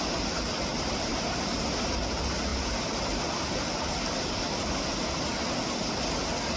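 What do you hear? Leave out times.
Mountain stream water running steadily over small rock cascades, a continuous rushing hiss.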